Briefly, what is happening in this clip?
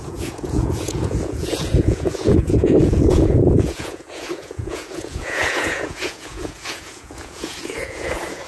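A grooming comb is drawn through a German Shepherd's thick coat in repeated, irregular strokes. It rasps and rustles close to the microphone, with quieter pauses between bouts.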